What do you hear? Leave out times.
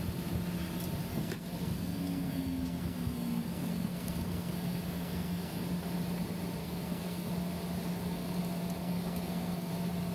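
Jet airliner cabin noise on the runway just after landing: a loud, steady drone with a constant low hum and a rumble underneath.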